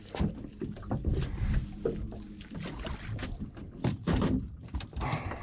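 Sounds of a small fishing boat on the water: a steady low rumble of wind and water against the hull, broken by scattered knocks and one heavy thump about four seconds in.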